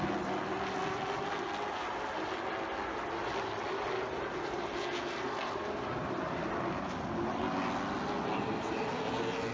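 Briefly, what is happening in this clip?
A field of stock cars racing on a short oval track, their engines running loud and steady, with pitch rising and falling as the cars pass and work through the turns.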